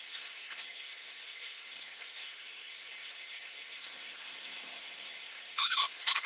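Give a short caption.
Baby chicks peeping in short bursts.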